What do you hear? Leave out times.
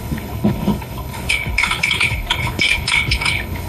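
A glass measuring cup clinking against a stainless steel mixing bowl as shredded cheese is knocked out of it.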